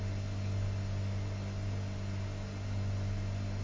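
Steady low electrical hum with a faint hiss, unchanging throughout; no pouring of water stands out from it.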